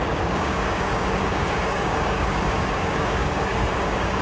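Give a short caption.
A 2020 Lexus RX 350's 3.5-litre V6 engine idling steadily, with a low even hum.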